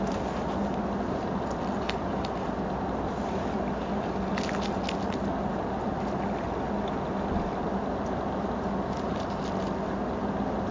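A rabbit chewing kale: crisp crunching clicks, scattered and in short clusters, over a steady background hum.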